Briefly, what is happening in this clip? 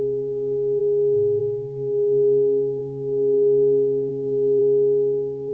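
Singing bowl sounding one steady ringing tone held without decay, with a slow, even wobble in loudness, over quieter lower humming tones.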